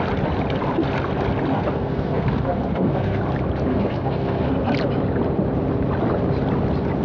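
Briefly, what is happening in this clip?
Small boat moving on the water: irregular splashes and knocks of strokes in the water over a steady rush of water and wind on the microphone, with a faint steady hum underneath.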